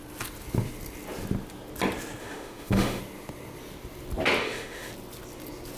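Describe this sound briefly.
Knife and meat being handled on a cutting board while a slab of dry-aged beef is trimmed: a handful of scattered soft taps and knocks.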